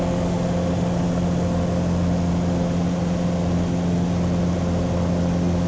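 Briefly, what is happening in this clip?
Cessna 150's Continental O-200 four-cylinder engine and propeller at full takeoff power, heard from inside the cabin through the takeoff run and climb-out.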